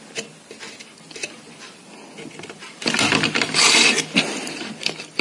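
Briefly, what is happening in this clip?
Small clicks and taps of metal tweezers and a soldering-iron tip working on a circuit board around a push-button switch.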